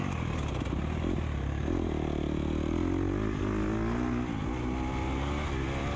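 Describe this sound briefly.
Husqvarna FC250's 250 cc four-stroke single-cylinder engine being ridden hard on a motocross track, its pitch climbing and dropping again and again as the throttle is opened and shut through the turns and straights.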